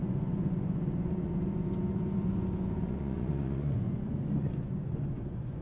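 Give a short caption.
KiHa 281 series diesel limited express heard from inside the carriage as it gathers speed: a steady diesel engine drone over rail running noise.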